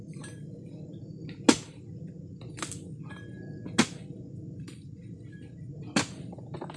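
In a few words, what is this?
harvesting blade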